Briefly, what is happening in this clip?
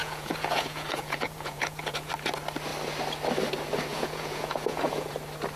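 Small clicks and metallic rattles of .243 rifle cartridges being taken from their box and loaded into a scoped rifle.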